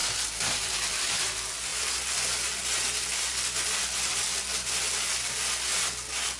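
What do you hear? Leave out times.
Gloved hands handling raw marinated pork on a perforated metal tray: continuous crinkling and rustling of thin plastic gloves and foil, with soft squishing of the meat.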